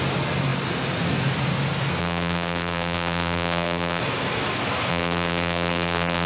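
Steady rush of falling water from an indoor rainforest exhibit's simulated rainstorm and waterfall.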